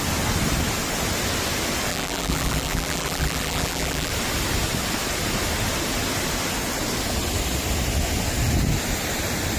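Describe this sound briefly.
A 40-metre waterfall and the rocky stream below it rushing steadily: a constant, even roar of falling water.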